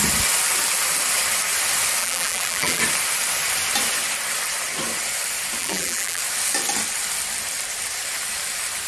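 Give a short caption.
Chicken wings sizzling in hot oil in a stainless-steel pan, a steady hiss, with a few soft knocks and scrapes as a wooden spatula and metal tongs turn them.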